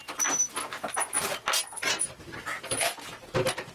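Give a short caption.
Hand screwdriver turning screws through an aluminium rail into plywood, with irregular clicks, scrapes and the rattle of loose screws being handled.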